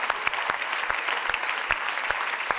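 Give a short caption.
A large theatre audience applauding, long and steady.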